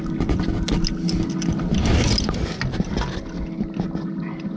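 A boat motor humming steadily, with small clicks and knocks from handling and a brief louder scuffle about two seconds in.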